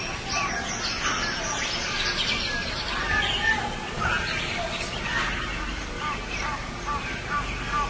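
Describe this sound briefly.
A chorus of many birds calling, a busy mix of chirps, whistles and runs of repeated calls overlapping one another.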